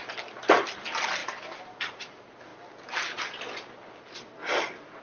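Paper rustling and Bible pages being leafed through close to a clip-on microphone, in short, scattered crinkly bursts.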